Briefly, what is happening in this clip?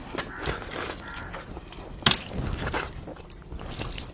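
A man biting into and chewing a fried chicken leg piece.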